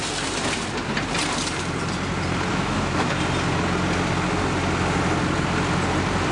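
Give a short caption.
JCB backhoe loader's diesel engine running steadily as its bucket pulls down a roadside shop structure.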